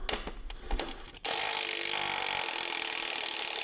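Milwaukee M12 Fuel cordless impact wrench hammering steadily for about two and a half seconds, starting about one and a half seconds in, as it works loose the engine mounting bolts under a pressure washer deck. A few light knocks of the tool being set on the bolt come before it.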